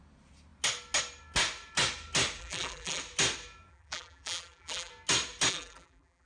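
A hammer striking a manual impact screwdriver to free a tight cross-head screw in an alternator housing: thirteen sharp metallic blows, about three a second, in a run of eight and then, after a short pause, five more. Each blow turns the screw a little by jarring its head loose.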